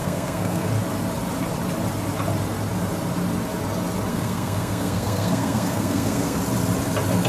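Kitchen faucet running steadily into a stainless-steel sink.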